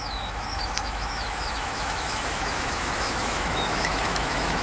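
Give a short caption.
Small birds chirp and sing throughout over a steady low rumble.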